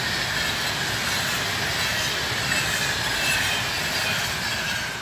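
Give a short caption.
A locomotive-hauled passenger train of intercity coaches rolling past close by at speed: a loud rush of wheels on rail with high whining tones that slide downward in pitch.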